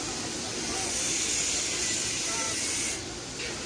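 A steel spice shaker shaken over food, sprinkling masala powder: a steady high hiss that stops abruptly about three seconds in, over steady background street noise.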